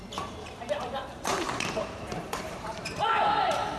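Badminton rackets striking a shuttlecock during a doubles rally: two sharp smacks about one and a half seconds in, then lighter hits. Shoes squeak on the court floor, and a loud drawn-out high-pitched sound comes about three seconds in.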